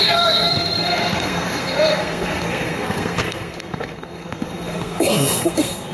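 Basketball game sound in a large echoing gym: players' and spectators' voices, a ball bouncing on the hard court, and a loud shout near the end.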